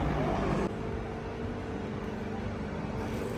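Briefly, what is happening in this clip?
A steady motor hum with several even tones over continuous background noise.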